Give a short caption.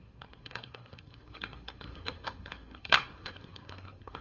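Clear plastic action-figure packaging being handled.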